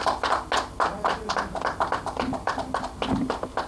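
Scattered applause from a small audience, the separate hand claps distinct, thinning out near the end.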